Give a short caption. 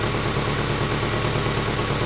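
Honda H22A four-cylinder engine idling steadily under the car, still warming up after a cold first start of the day.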